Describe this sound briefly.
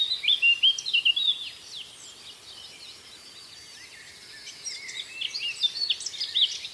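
Songbirds singing.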